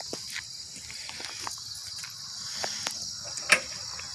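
Steady high-pitched chorus of insects singing in the grass, with a few light scattered clicks and one sharper click about three-quarters of the way through.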